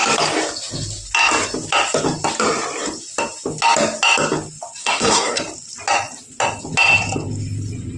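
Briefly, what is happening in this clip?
Metal ladle stirring thick dal khichdi in an open aluminium pressure cooker, scraping and clinking irregularly against the pot's sides and bottom, some strikes with a short metallic ring.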